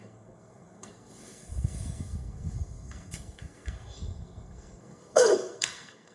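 A spoon scraping and clinking on a child's plastic plate as rice is scooped up, with dull knocks against the table. One sudden loud squeak about two-thirds in.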